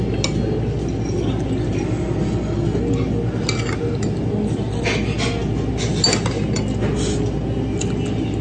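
Metal fork and spoon clinking and scraping against a plate, scattered clinks every second or so, over a steady low background hum.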